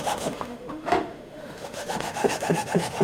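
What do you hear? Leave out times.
A hand-held saw blade cutting along the lid seam of a small sealed maintenance-free battery's plastic case, in quick, even back-and-forth strokes.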